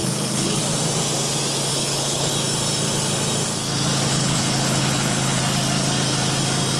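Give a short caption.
Sawmill running through a leveling cut in a knotty pine log on a freshly changed blade: a steady motor hum under the hiss of the blade in the wood.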